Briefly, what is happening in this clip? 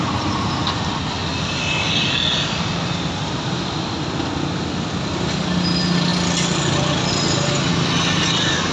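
Busy street-market ambience.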